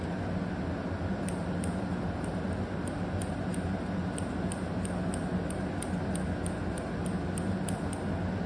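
Thinning shears snipping through a dog's beard fur, a steady run of about three snips a second starting about a second in, over a steady low hum.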